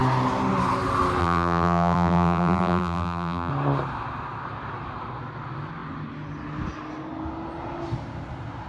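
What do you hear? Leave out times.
Track cars passing at speed: a loud engine pulling hard through a bend.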